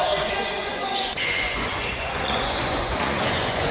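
Game sound from a basketball gym: players' voices echoing in the hall and a ball bouncing on the hardwood floor, with one sharp knock about one and a half seconds in.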